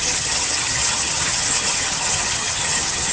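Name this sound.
frying food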